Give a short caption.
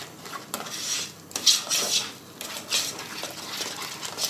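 A utensil stirring thick chocolate cake batter in a saucepan, making irregular scraping strokes against the pan.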